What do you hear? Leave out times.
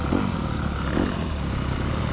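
Honda dirt bike engine running hard under way.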